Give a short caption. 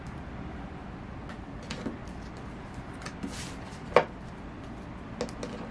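Tarot cards handled and shuffled on a wooden table: scattered card taps and snaps.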